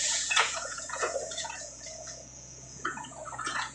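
Soil and clods falling from a Sany SY55C mini excavator's bucket: an irregular patter of crackles and soft thuds that starts suddenly and lasts about two seconds, with a second shorter patter about three seconds in. The excavator's diesel engine hums low and steady underneath.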